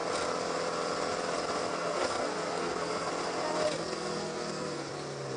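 BMW 1802 ti rally car's four-cylinder engine heard from inside the cabin, running at steady high revs, then the revs fall and waver near the end as the driver comes off the throttle.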